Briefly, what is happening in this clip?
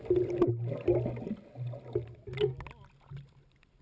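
Underwater sound picked up through a GoPro's sealed housing on a deep-drop rig: a low rumble with irregular knocks and clicks from the rig.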